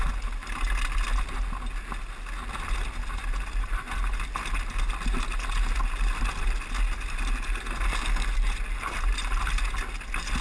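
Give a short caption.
Mountain bike rattling and its tyres crunching over loose rocks and gravel on a fast downhill descent, over a steady low rumble of wind buffeting the helmet-mounted GoPro.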